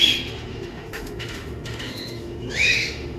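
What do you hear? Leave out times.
European goldfinches calling: about a dozen short, sliding calls spread through, over the light splashing and wing-fluttering of a goldfinch bathing in a shallow water dish. A steady low hum runs underneath.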